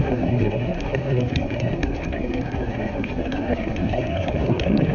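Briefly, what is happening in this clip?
Muffled underwater noise, with a scuba diver's regulator breathing.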